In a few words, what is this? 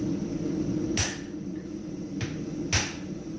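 hammer on anvil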